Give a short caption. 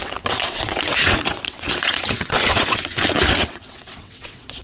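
Paper being torn and crumpled by hand in irregular bursts, with a few sharp, loud rips.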